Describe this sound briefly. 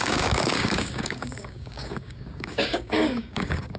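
Plastic bags of cough drops crinkling and rustling as they are handled and turned over.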